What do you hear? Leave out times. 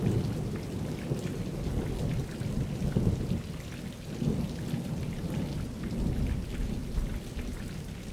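Thunderstorm with rain.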